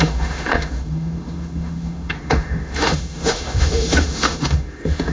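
Scattered plastic clicks and knocks from hands pushing and fitting a Jeep Cherokee XJ instrument cluster into the dash, over a steady low hum.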